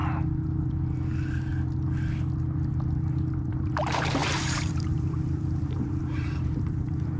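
Steady low hum of the kayak's motor, several fixed pitches held evenly, with a brief louder rush of noise about four seconds in.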